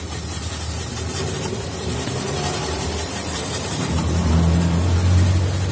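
A paintbrush mixing paint on a styrofoam tray, a soft rubbing and scratching of bristles. A low rumble swells between about three and a half and five and a half seconds in.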